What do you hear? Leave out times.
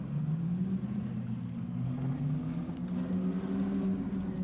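Supercar engines, among them Ferrari V8s, revving up and down as the cars drive slowly past, the pitch sweeping up and falling back several times.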